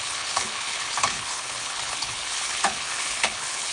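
Beef and vegetables sizzling steadily in a wok as they are tossed and stir-fried with two wooden spatulas, which knock sharply against the pan about four times.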